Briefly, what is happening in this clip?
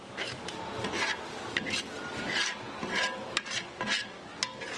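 Metal spatula scraping and clinking against a pan in irregular strokes as pad thai noodles are stir-fried.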